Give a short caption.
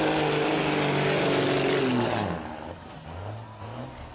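Diesel Dodge Ram pickup pulling a sled at full throttle.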